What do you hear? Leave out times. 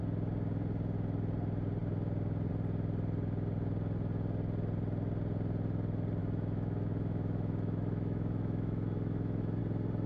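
Motorcycle engine running at a steady, unchanging pace in third gear while cruising at a low constant speed, with no revving or gear changes.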